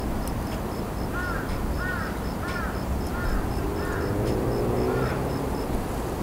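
Outdoor mountaintop ambience: a steady low hum of distant city and wind, with a bird calling about six times in quick succession from about a second in, over an insect ticking about four times a second.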